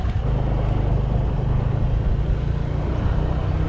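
Vehicle engine running steadily under way, a low even hum with road noise.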